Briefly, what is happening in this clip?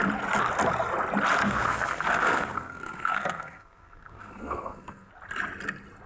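Sea water rushing and slapping against the hull of a small outrigger fishing boat on choppy water, in irregular surges.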